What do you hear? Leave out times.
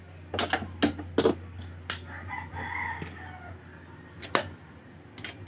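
Hand tools clicking and clinking against the scooter engine's valve gear during valve clearance adjustment.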